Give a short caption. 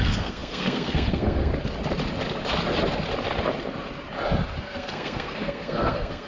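E-mountain bike descending wet, rocky, muddy singletrack: tyres running and splashing through mud and puddles, with irregular knocks and rattles as the bike hits rocks, and wind on the microphone.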